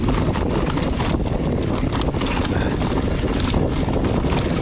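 Wind rushing over the microphone of a camera riding along on a mountain bike in motion, with many short clicks and rattles scattered through it.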